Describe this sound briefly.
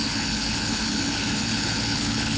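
Mitsubishi Canter diesel truck running in the distance as it approaches, a steady low engine hum that slowly grows louder.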